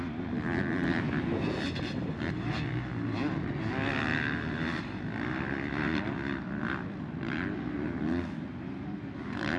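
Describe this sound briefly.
Several motocross motorcycles running on a dirt track, their engines revving up and down as they accelerate, jump and shift gears.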